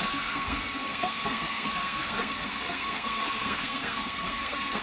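Mini 3018 CNC laser engraver running: its stepper motors and module fan make a steady high whine with a flurry of quick short chirps over a hiss.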